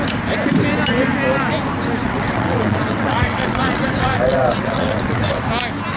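Distant voices of players and sideline spectators calling and shouting across an open lacrosse field, with one sharp knock about half a second in.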